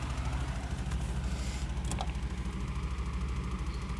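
Steady low motor hum with a fine, even pulse, and one faint click a little over two seconds in.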